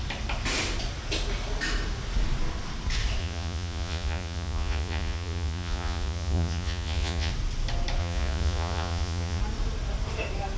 Berlin Bürknerstr., backyard window - neigbours cooking, a woodpecker
warm August day, neigbours are cooking, a woodpecker works in the trees
(Sony PCM D50, Primo EM172)
Berlin, Germany, 24 August 2016, 13:20